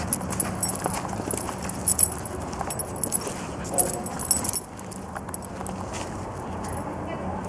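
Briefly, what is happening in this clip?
Two small dogs playing.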